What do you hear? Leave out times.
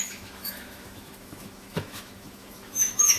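A dog whining in high squeaky calls.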